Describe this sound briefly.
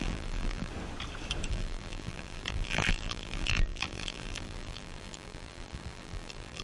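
Kayak paddle strokes, the blade dipping and splashing through lake water, over a steady low rumble of water and movement. Three loud sharp knocks stand out.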